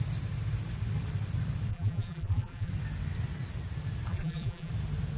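Rural outdoor ambience: insects shrill steadily at a high pitch in a pulsing band, with a few faint bird chirps, over a low steady wind rumble on the microphone.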